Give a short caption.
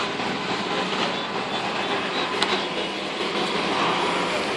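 Road traffic passing close by: buses, including a long articulated metrobus, and cars going past in a steady, continuous rumble of engines and tyres.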